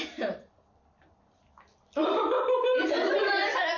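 A person gargling a mouthful of water: a loud, wavering gurgle that starts suddenly about two seconds in and keeps going, after a brief burst of voice at the start.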